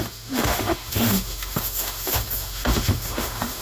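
A few short knocks and handling noises from a white plastic bucket of carrots being handled and set on a bathroom scale for weighing. The sharpest knock comes about three seconds in, and faint, brief voice sounds come in between.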